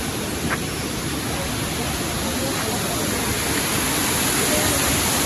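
Waterfall rushing down a rock face: a steady hiss of falling water that grows louder over the second half.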